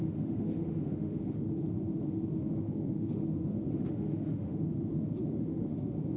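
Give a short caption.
Steady roar of engines and rushing air heard inside the cabin of a Boeing 777-300 climbing after takeoff, with a steady low hum running under it.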